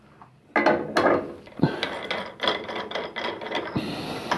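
Metal clinking and scraping as the freed Morse taper 4 ER32 collet chuck is worked down out of the milling machine spindle by hand, with a few light knocks and a sharp click near the end.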